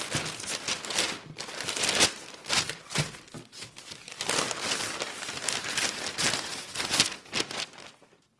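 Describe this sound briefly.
Newspaper being handled and its pages turned.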